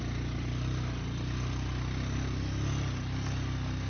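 Honda Foreman ATV engine running steadily at a low pitch while riding along a trail.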